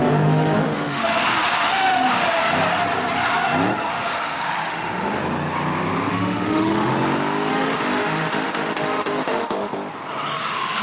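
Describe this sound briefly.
Supercharged Ford Mustang GT V8 with a Borla exhaust drifting: the engine revs high and drops off again and again as the driver works the throttle, with the tyres squealing and skidding.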